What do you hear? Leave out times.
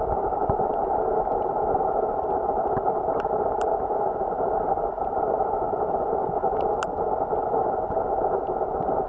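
Steady muffled water rush picked up by an underwater camera, with scattered faint clicks.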